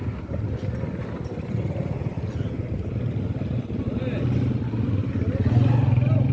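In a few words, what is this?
motorcycle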